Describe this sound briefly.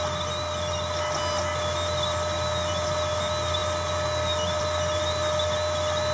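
Desktop 3-axis CNC engraving machine running: a steady motor whine and low hum, with a higher stepper-motor whir that wavers up and down as the axes move.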